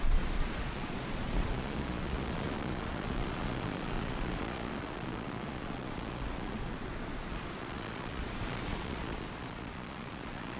Armirolakou, Malia, Греция - Sea of Crete